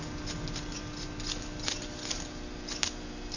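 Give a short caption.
Barber's hair-cutting shears snipping through short hair in quick, irregular cuts, over a steady low hum.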